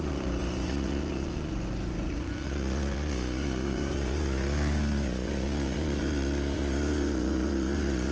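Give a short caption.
Ural 750 cc boxer-twin sidecar motorcycle engine running under load, its revs rising and falling.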